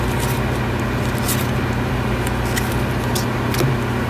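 Topps baseball cards being flipped through and slid from hand to hand, a few soft, short flicks of card stock scattered through. A steady low hum runs underneath.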